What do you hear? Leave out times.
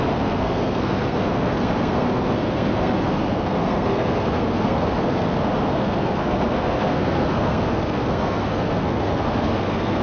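Light single-engine propeller aircraft in flight: the engine and propeller give a steady, even drone under a dense rush of air over the microphone.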